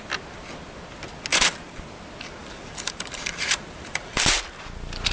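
Scattered light clicks and rustles of fingers handling a rubber-band-powered model helicopter while winding its rubber motor by turning the rotor, with one sharper click about four and a half seconds in.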